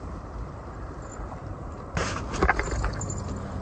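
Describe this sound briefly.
Steady seaside wind and water noise with a faint low engine hum, such as a distant boat or traffic, in the background.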